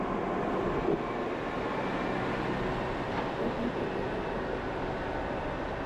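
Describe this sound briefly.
Steady road noise from a car driving through city streets: tyre rumble and a low engine hum that continue evenly, with no sharp sounds.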